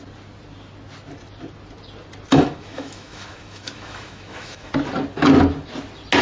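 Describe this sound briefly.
Handling a plastic jug and pipe: irregular sharp clicks and knocks mixed with short scraping and rubbing as the jug is cut with scissors and a plastic pipe is pushed and fitted into it.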